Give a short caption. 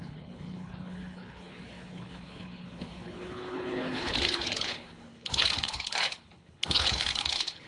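Spark test on a Suzuki Smash's single-cylinder four-stroke engine, with a new CDI fitted: the engine is cranked over in about six short bursts, and the plug lead held just off the crankcase lets the spark snap across in rapid crackling clicks.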